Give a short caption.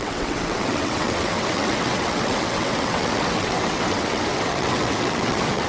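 Creek water rushing over rocks and a small waterfall, a steady rushing hiss.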